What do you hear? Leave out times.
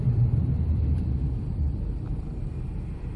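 Road noise inside a moving car: a steady low engine and tyre rumble on a wet road, growing gradually quieter.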